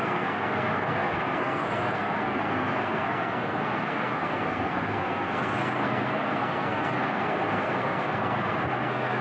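Steady low hiss of room and recording noise, with a few faint, brief scratches of chalk drawing lines on a chalkboard.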